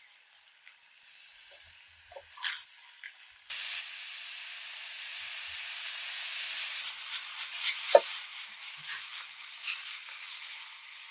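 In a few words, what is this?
frying pan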